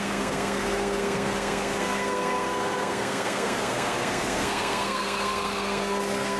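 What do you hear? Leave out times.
Steady running noise of machine-shop machinery.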